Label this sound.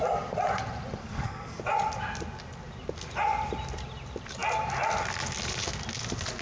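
dog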